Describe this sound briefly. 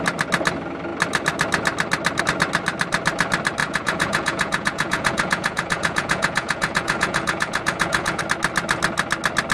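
Truck-mounted hydraulic post driver hammering a fibreglass roadside delineator post into the ground.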